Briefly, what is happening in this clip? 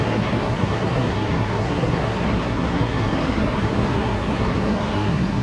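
Fire engine diesel engines running at idle, a loud steady rumble with a constant hum.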